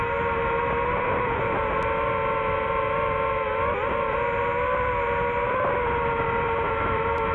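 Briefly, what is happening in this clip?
Quadcopter drone's electric motors and propellers whining steadily, heard close up from the drone's onboard camera.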